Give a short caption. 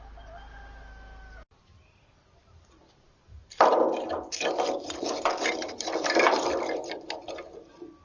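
Firewood being chopped and split with an axe.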